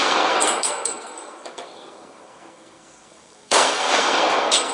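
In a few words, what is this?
pistol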